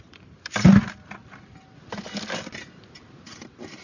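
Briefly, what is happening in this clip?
Rocks and gravel scraping and clattering as stones are dug out and shifted by hand.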